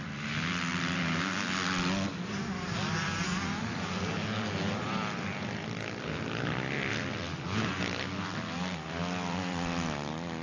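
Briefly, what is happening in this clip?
Motocross bikes racing past on a dirt track, several engines revving up and down together as they accelerate and shift.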